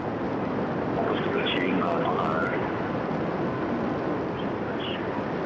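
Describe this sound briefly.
A steady, loud rushing noise throughout, with indistinct talk from the test crew coming and going.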